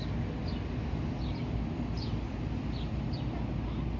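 Small birds chirping, short quick falling notes about twice a second, over a steady low rumble of city traffic.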